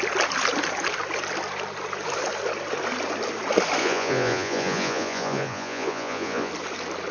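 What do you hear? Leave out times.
Shallow river water rushing and splashing around legs and a mosquito net being hauled through the current, with scattered sharper splashes.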